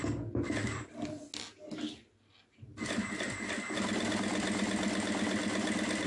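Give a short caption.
Table-mounted industrial sewing machine stitching a seam along the edge of a fabric strip.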